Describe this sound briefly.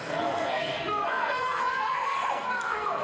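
Youth basketball game on a hardwood gym floor: a ball bouncing, with sneakers squeaking and voices calling out in the echoing hall.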